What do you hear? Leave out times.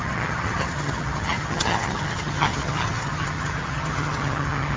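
Small pony's hoofbeats on grass as it carries a rider.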